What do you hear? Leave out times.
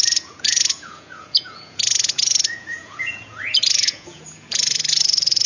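Javan tesia singing.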